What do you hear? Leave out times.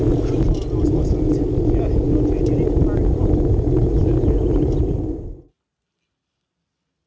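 Wind buffeting a bicycle-mounted camera's microphone while riding.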